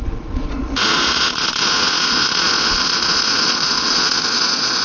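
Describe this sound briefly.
MIG welder laying beads on 1-inch square steel tubing.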